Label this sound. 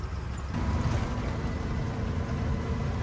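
truck engine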